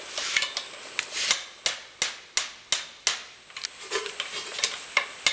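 Light hammer taps on a steel bearing driver, about three a second, driving a steel transmission bearing into a heated aluminium two-stroke crankcase; the bearing is not yet bottomed out.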